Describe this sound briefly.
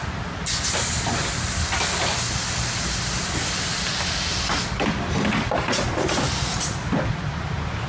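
Car-service workshop sounds over a steady low hum.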